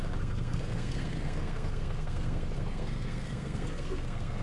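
Outboard motor running in gear at low speed, with water splashing and gurgling along the boat's hull; a steady mix at an even level.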